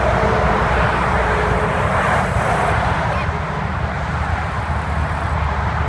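Steady road noise of highway traffic going by, with a continuous low rumble underneath.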